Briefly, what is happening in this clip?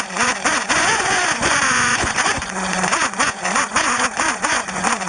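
Two-stroke nitro glow engine of a 1/8-scale JQ buggy (Alpha Dragon A830), heard from a camera on the car, revving up and dropping off again and again through a lap of a dirt track. Many quick knocks and rattles run through it as the chassis hits bumps.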